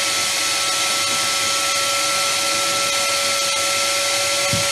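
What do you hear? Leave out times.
Compact trim router running at speed as its bit cuts a groove along a wooden board's edge, its whine wavering and dipping in pitch as the load changes.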